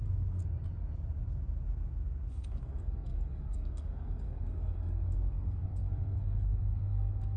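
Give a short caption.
Hyundai Tucson heard from inside the cabin while driving slowly on snow: a steady low engine and road drone that climbs in pitch as it speeds up.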